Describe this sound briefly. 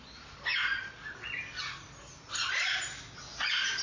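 Pygmy marmosets calling.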